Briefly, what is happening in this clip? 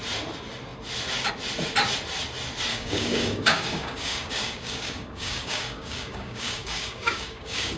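A few sharp knocks.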